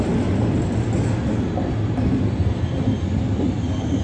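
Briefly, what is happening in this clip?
Locomotive-hauled passenger train rolling past on the station tracks: a heavy, steady rumble of the locomotive and coaches on the rails.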